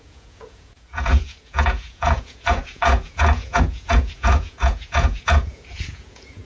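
About a dozen regular rubbing strokes, roughly two and a half a second, from a gloved hand working the ball screw under the aluminium table of a 6040 CNC router's Y axis.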